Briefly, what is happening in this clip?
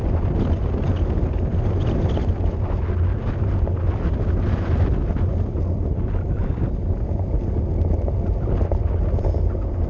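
Wind buffeting the microphone during a fast downhill bicycle ride.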